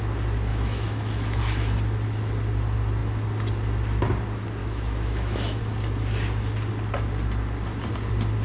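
Plastic wheel-well splash shield being handled and pushed into place: scraping rustles and a few sharp clicks, the clearest about three and a half seconds in, over a steady low hum.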